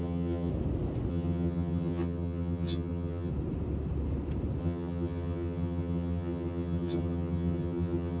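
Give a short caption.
Airbus A320 cabin noise: a steady low rumble of engines and rushing air.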